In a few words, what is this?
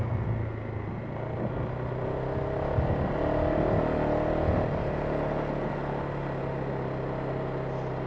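ATV engine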